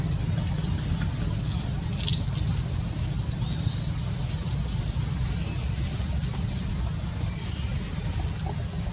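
Outdoor ambience: a steady low rumble with about seven short, high animal chirps scattered through it.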